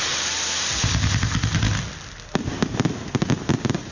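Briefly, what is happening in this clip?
Fireworks display going off in a rapid, irregular string of sharp bangs and crackling bursts.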